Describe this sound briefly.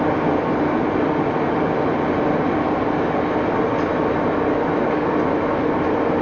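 83-year-old Baby Axelson geared-head engine lathe running steadily under power, a constant mechanical noise with a few faint held tones from its drive.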